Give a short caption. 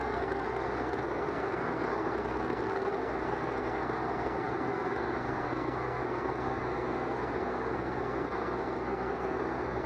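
Steady, unchanging drone of a train's diesel engine running, with a constant hum.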